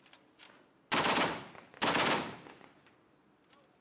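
M2 .50-calibre heavy machine gun firing: a burst cuts off just after the start, then two short bursts about a second apart, each trailing off as it fades.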